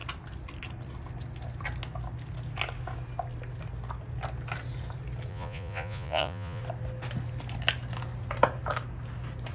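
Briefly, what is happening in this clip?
A Doberman chewing a raw pork bone with meat on it: irregular wet chewing broken by sharp cracks and crunches of teeth on bone, over a steady low hum.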